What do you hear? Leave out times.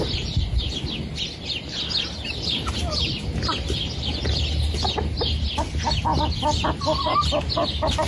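Chickens clucking in runs of short repeated notes, with a dense high-pitched chirring behind them throughout and an occasional low thump.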